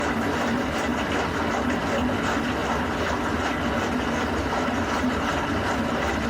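Beko front-loading washing machine running its wash: the drum turning and tumbling laundry through water, a steady even churn with small irregular sloshes and ticks.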